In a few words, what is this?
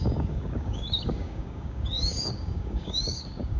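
hawk chick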